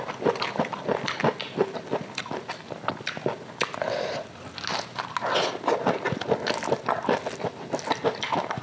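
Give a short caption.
A person chewing and biting food close to a clip-on microphone, crunching fresh lettuce and green chili, with many sharp, irregular wet mouth clicks.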